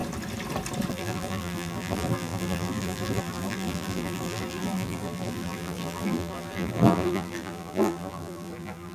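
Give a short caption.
Water draining through a Bean Animal aquarium overflow as it recovers from a power cut and is not yet running silent: a steady trickling and gurgling.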